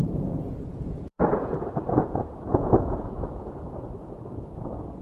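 Thunder: a low rolling rumble, broken about a second in by a split-second silence, then a louder crackling peal with several sharp cracks that fades back into a rolling rumble.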